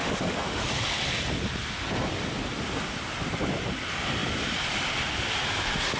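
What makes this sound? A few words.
ocean surf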